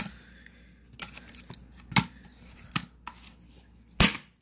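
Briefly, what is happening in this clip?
Sharp clicks and knocks from a smashed iPhone 7's housing and loose internal parts being handled and struck.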